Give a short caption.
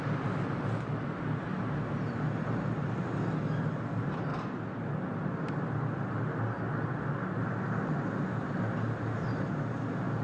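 Steady rumble and rushing of a gravel carrier's engine and propeller wash as the ship manoeuvres onto the quay.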